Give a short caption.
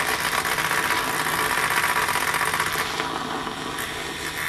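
Handheld battery milk frother whisking milk in a frothing pitcher.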